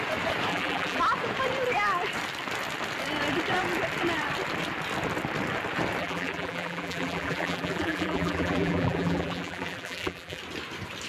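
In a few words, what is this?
rain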